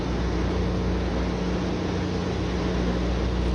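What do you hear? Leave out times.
Oil drilling rig's engines and machinery running with a steady low drone.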